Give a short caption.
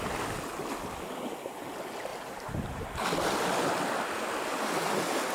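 Small waves washing in over a sandy beach at the water's edge, with wind on the microphone.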